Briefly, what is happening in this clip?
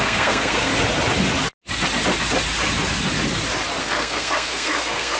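High-pressure water jet from a pressure-washer lance hitting a box truck's chassis, tyres and mudflap: a steady hiss of spray that changes as the jet moves.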